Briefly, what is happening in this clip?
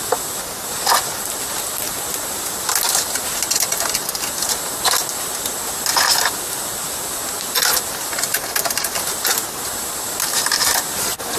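Scattered light clicks and clacks of test gear being handled: a clamp meter, test leads and oscilloscope probes picked up and set down on a bench.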